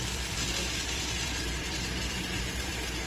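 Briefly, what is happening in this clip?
Salmon fillets and sliced red onions sizzling in a hot frying pan as a sauce is poured over them: a steady hiss that eases off slightly.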